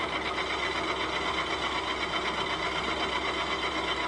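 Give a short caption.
VMC650 vertical machining center milling.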